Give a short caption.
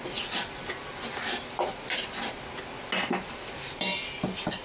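Utensils tapping and scraping against stainless steel mixing bowls while stirring. Sparse light clicks come first.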